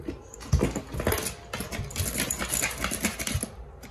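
A puppy playing with a door stopper: rapid, irregular clicks and knocks, with a louder thump about three-quarters of a second in.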